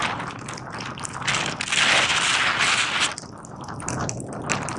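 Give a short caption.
Skis sliding through deep, fresh powder snow.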